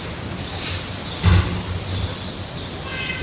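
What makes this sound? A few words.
bird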